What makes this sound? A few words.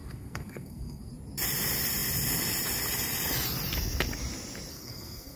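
firework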